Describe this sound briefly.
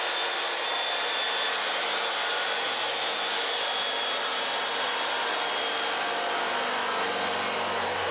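Abrasive chop saw cutting through steel bar stock: a loud, steady grinding with a high whine.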